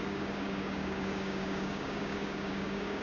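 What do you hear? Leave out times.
Scania K310UD double-decker bus's DC9 five-cylinder diesel engine running, heard from inside the lower deck as a steady low drone with a constant hum.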